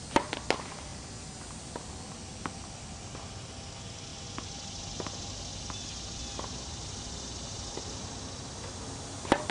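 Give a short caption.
Tennis serves.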